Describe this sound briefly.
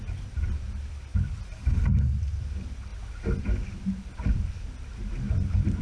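Low, uneven rumbling and buffeting aboard a small boat drifting on choppy sea.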